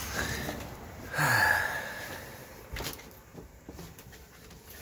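A man's short sigh with a falling pitch about one and a half seconds in, then a single knock about three seconds in, with light footsteps and handling clicks as he walks through a caravan.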